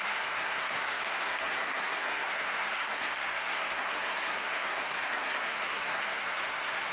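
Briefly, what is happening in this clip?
Large audience applauding steadily, the dense clapping of many hands.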